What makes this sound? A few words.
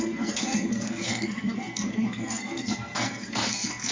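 plastic bag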